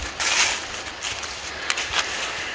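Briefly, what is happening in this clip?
Footsteps on a dry, leaf-strewn dirt trail.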